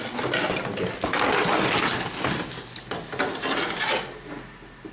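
Cardboard boxes and packaging being handled as boxed items are worked out of a tight outer carton: a run of scrapes, rustles and small knocks, loudest about one and a half seconds in and easing off towards the end.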